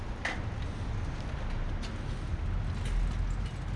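Bicycles setting off along a brick street: a steady low rumble that grows heavier about three seconds in, with a few light clicks.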